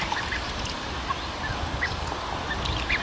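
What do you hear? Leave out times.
Khaki Campbell ducklings giving short scattered calls while they dabble in shallow water.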